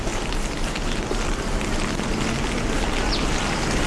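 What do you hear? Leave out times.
Rainy city street ambience: a steady hiss of rain and traffic on wet pavement, with scattered faint ticks of drops.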